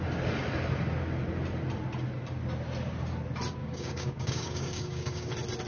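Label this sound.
vehicle engine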